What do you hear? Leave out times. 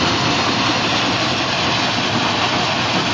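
Stone-crushing plant running, its jaw crusher and belt conveyors making a loud, steady din of machinery noise.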